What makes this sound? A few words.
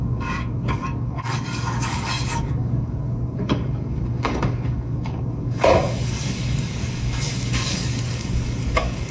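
frying pan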